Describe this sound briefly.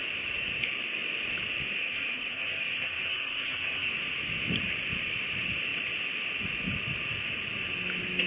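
Bald eagle working sticks in its nest: scattered low rustles and knocks of nest material over a steady high hiss.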